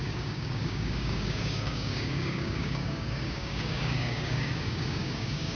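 Motorcycle and scooter traffic on a road: a steady engine hum with tyre and road noise.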